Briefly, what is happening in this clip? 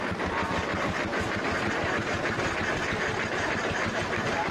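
Small vertical multi-cylinder marine steam engine running steadily, with a rapid, even beat of exhaust and valve gear.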